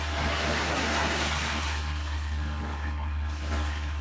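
Shallow sea water lapping and splashing around a swimming dog, over a steady low rumble, with faint distant voices.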